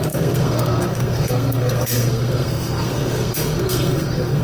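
Scattered light clicks and ticks from handling small tools and parts at a repair bench, one sharper click about one and a half seconds in, over a steady low hum.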